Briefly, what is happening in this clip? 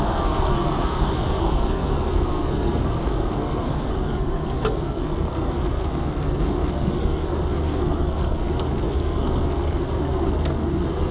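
Cabin noise of a Maruti 800 driving steadily on a rain-soaked highway: engine and tyre noise on the wet road under a deep, even rumble.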